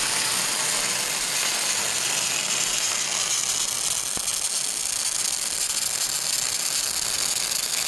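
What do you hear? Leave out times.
CO2/MAG gas-shielded arc welding.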